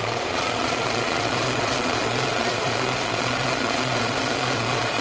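Wood lathe running steadily at about 600 RPM with a semi-green hackberry blank spinning on it: an even motor hum with a faint whine that rises slightly about half a second in.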